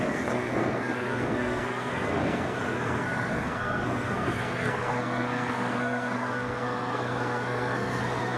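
RedMax backpack leaf blower's two-stroke engine running steadily, with air rushing from its tube as it blows leaves along a roof and gutter.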